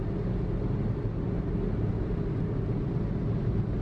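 Car driving on a wet road, heard from inside the cabin: a loud, steady rumble of road and engine noise.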